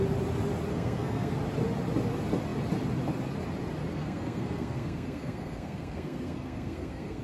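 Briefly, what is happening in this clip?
Nishitetsu commuter train pulling away from the platform and gathering speed.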